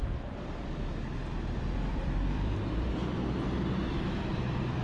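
Steady street traffic noise: a low rumble and hiss, with a low engine hum that settles in about two seconds in.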